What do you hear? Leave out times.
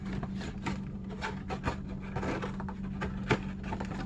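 Scissors cutting through the thin cardboard of a cereal box, with irregular snips and the cardboard scraping and crinkling as it is handled.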